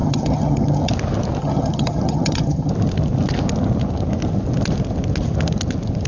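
Fireplace fire burning faintly: a low steady rumble of flame with scattered sharp crackles, about five of them louder.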